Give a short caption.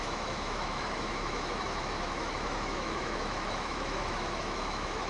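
Diesel bus engines idling, a steady drone with a constant high whine running through it.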